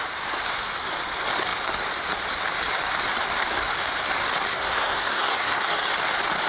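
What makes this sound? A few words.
skis on snow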